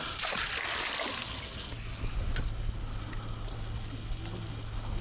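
A boat motor humming steadily at one low pitch, starting about two seconds in, over wind and water noise. A sharp knock comes about half a second in.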